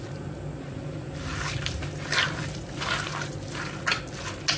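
Raw minced meat with ground spices being kneaded and squeezed by hand in a glass bowl: soft, wet squishing in irregular strokes, starting about a second in, with a few sharper clicks near the end.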